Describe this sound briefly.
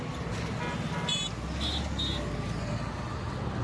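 Road traffic passing close by.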